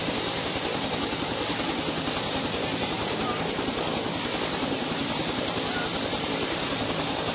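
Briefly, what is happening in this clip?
Helicopter running close by with a steady rotor and engine noise that does not let up, with crowd voices underneath.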